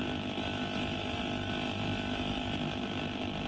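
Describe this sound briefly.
Steady electrical hum and hiss, unchanging, with several steady tones and no other sounds.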